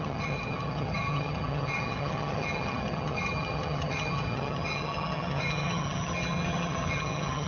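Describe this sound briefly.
EMD SD60 diesel locomotive approaching with its train, its engine rumble growing steadily louder.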